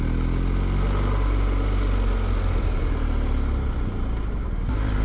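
BMW R1250's 1254 cc boxer-twin engine running on the move, holding fairly steady revs, then picking up again after a short break near the end.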